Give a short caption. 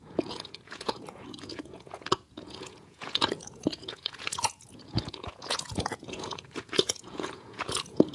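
A person chewing soft gummy candies with wet smacking mouth sounds.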